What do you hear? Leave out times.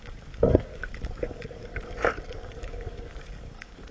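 Muffled water sounds heard underwater through a camera housing: gurgling and sloshing, with a few sharp knocks and thumps.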